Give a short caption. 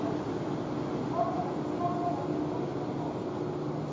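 A 1900-series streetcar, ex-Kyoto City Tram, standing at the platform with its onboard equipment humming steadily.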